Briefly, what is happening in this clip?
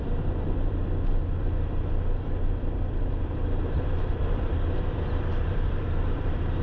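Steady rumble of motor traffic, strongest low down and even throughout.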